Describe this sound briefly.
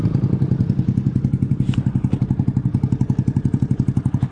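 Motor scooter engine idling steadily.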